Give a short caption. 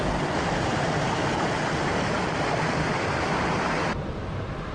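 Creek water rushing over a small rocky cascade, a loud steady rush.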